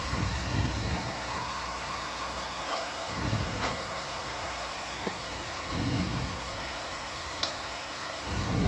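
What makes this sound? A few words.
line noise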